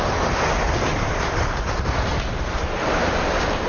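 Surf breaking and washing over the shallows, with wind buffeting the microphone in a steady low rumble.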